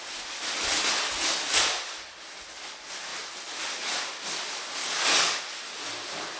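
Clear plastic packaging bag crinkling and rustling as it is pulled open and a jacket is drawn out of it, in several loud swishes: one at the start, one about one and a half seconds in and one about five seconds in.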